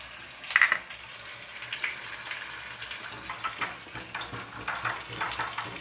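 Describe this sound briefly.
Hot mustard oil sizzling steadily with a tempering of bay leaf, kalonji and chillies frying in it.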